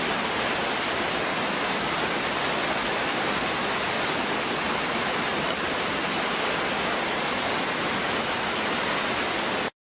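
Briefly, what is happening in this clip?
Small waterfall pouring into a rocky pool.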